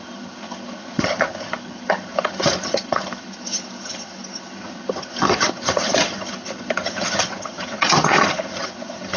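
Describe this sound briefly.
Hands handling and opening a shrink-wrapped box of hockey cards.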